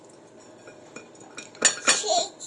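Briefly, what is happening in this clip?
Butter knife tapping and scraping against a plate while icing is spread on a cookie: a few light clicks.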